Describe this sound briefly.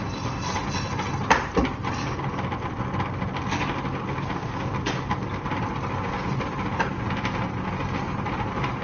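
Cashew nuts being dry-roasted in a frying pan and stirred now and then: scattered clicks and scrapes of the utensil and nuts against the pan, over a steady hiss.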